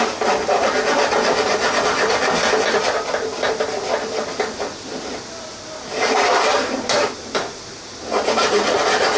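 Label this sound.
frying pan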